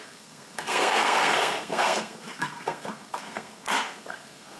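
Plastic base-plate panels of a Space Rail model roller coaster kit scraping across a wooden parquet floor for about a second. Then come a few light clicks and two sharper clicks as the panels are pushed together and joined.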